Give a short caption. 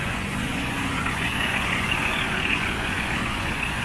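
Steady hum of road traffic from a nearby roadway, an unbroken rushing drone with no distinct single vehicle standing out.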